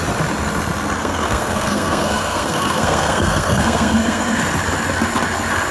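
Hornby OO gauge model steam locomotive running on sectional track: a steady whir of its small electric motor and wheels, with a few faint clicks over the rail joints.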